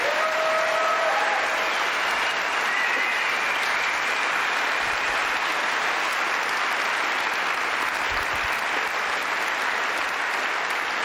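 Large lecture-hall audience applauding steadily and at length.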